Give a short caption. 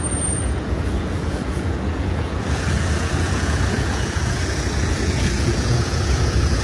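Street traffic going by.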